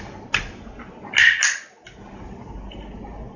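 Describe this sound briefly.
Handheld embossing label maker at work: the letter wheel clicking as it is turned to each letter, and the handle squeezed shut with a sharp snap to press letters into the plastic tape, about half a dozen loud snaps among clusters of smaller clicks.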